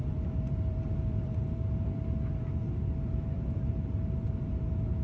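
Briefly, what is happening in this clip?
Steady cabin noise of a Boeing 777-300 airliner flying low on its approach: a loud, deep rumble of engines and airflow.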